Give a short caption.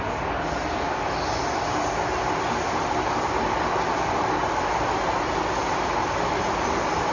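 Hong Kong MTR M-Train running, heard from inside the passenger car: a steady rumble of wheels on rail.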